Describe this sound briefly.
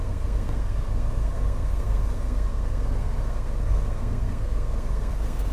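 Steady low rumble of the 1997 Land Rover Defender's engine idling, heard from inside its rear cab. Scattered clicks and scrapes of equipment being handled sit over it.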